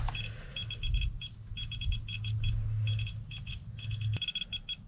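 Handheld Geiger-counter dosimeter chirping out short two-tone beeps at an irregular, random rate of several a second, quickening toward the end. Each beep is a detected particle, and the fast count shows elevated radiation from uranium-bearing mine-dump soil.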